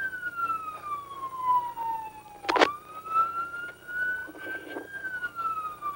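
Police car siren on a slow wail, rising and falling about once every three seconds, with a sharp click about two and a half seconds in. It cuts off suddenly near the end.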